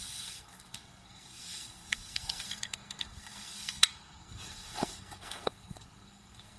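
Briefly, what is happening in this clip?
A caulking gun squeezes runny asphalt crack filler out of its cartridge into a driveway crack.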